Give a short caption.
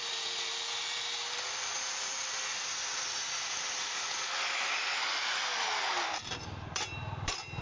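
Angle grinder with a thin cut-off wheel cutting a steel motorcycle disc brake rotor: a steady, loud grinding hiss over the motor's whine.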